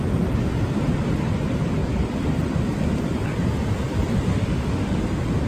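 Strong wind buffeting the microphone over rough surf: a steady, deep rushing noise.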